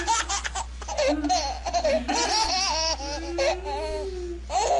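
A man and a woman laughing hard together in repeated bursts of giggles, over a steady low hum.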